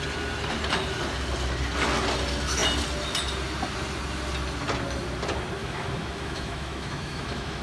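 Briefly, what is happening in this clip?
Excavators' diesel engines running while their buckets scrape through and drop broken concrete rubble, with repeated clanks and knocks of concrete and steel.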